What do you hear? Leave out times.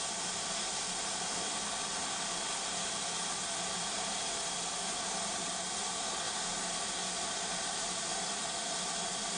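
Steam hissing steadily and loudly from a standing GWR 2800-class 2-8-0 steam locomotive. The hiss dips briefly.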